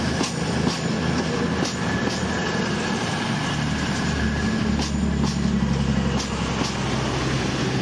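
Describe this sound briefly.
CrossCountry Voyager diesel multiple unit running along the platform, its underfloor diesel engines droning steadily, with the wheels clicking over rail joints.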